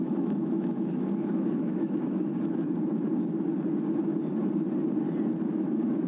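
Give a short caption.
Steady drone of a Ryanair Boeing 737's jet engines and airflow, heard from inside the passenger cabin while the airliner climbs after takeoff.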